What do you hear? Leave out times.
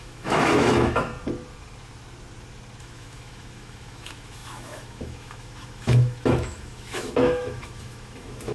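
Blue painter's tape being pulled off the roll in short ripping pulls.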